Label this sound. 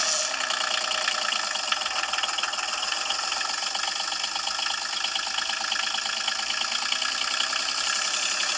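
diesel engine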